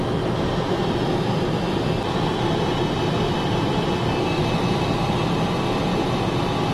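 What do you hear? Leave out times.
Steady rush of air past a glider's cockpit under aerotow, with the steady drone of the tow plane's engine ahead.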